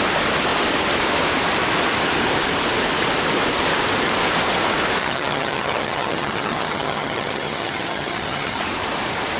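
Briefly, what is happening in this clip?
Rushing water of a rocky mountain stream cascading between boulders.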